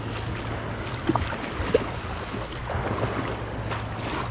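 Wind buffeting the microphone over moving water, with a steady low hum underneath and a couple of short high blips about one and one and a half seconds in.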